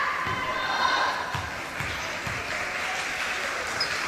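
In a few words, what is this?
basketball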